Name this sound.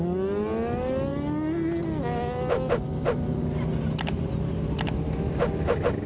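motorcycle engine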